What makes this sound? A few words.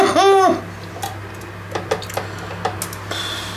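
laughter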